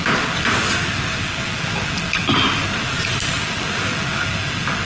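Chalk drawing lines on a chalkboard: quiet scraping with a few short, sharp taps as the chalk strikes the board.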